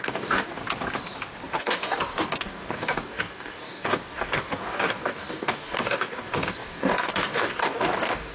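Keys jangling, with scattered light clicks and knocks from handling.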